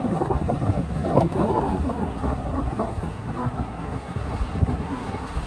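Komatsu D61PX bulldozer's diesel engine running, with wind buffeting the microphone.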